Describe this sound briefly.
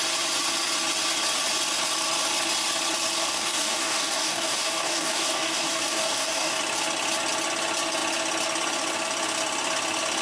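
Home-movie film projector running: a steady mechanical whirr with a constant hum that does not change.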